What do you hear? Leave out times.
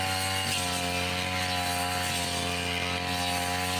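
Brush cutter engine running at high speed while cutting tall grass.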